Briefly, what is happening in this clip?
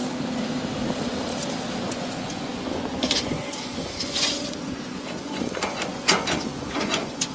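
Sany hydraulic excavator's diesel engine running with a steady hum.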